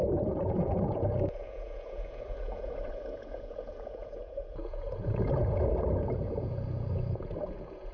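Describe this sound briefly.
Underwater breathing through a BLU3 hookah dive regulator.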